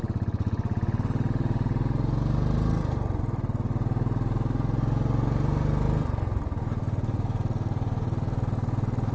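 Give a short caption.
A 2010 Royal Enfield Classic C5's single-cylinder engine running on the road.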